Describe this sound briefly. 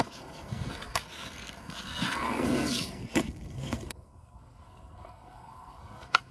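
Skateboard on concrete: several sharp clacks of the board popping and landing.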